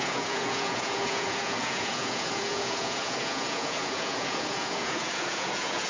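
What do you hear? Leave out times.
KAI diesel-electric locomotives running through a station with their trains: a steady, loud mix of engine running and wheels rushing and clattering on the rails.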